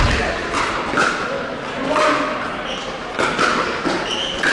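A handful of sharp, irregular knocks of pickleball paddles hitting the plastic ball and the ball bouncing on the court, over a murmur of voices.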